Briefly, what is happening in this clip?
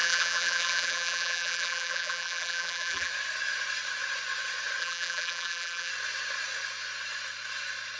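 Mazzer Super Jolly flat-burr grinder with 233M burrs, modified for single dosing, grinding a single dose of lightly roasted coffee beans.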